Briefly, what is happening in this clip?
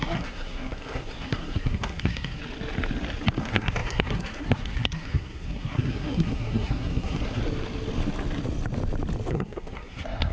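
Mountain bike ridden over rocky dirt singletrack: wind rumbling on the microphone, tyres crunching over gravel and rock, and frequent clicks and rattles from the bike.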